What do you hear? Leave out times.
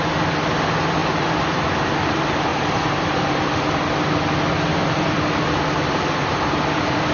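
Steady hum and rush of refrigeration machinery, the cold store's fans and cooling units running, with a constant low drone under an even airy noise.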